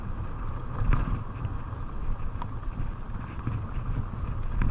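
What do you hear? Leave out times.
Fuji Beartooth 27.5+ mountain bike running fast downhill on a rough dirt trail: a steady rumble and whir of tyres and rushing air, broken by irregular sharp clunks and rattles as the bike hits bumps and rocks.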